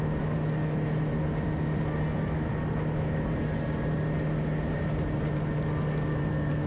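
Mercury outboard motor driving a small skiff at a steady cruising speed: an even, unchanging low engine drone over a broad rush of wind and water.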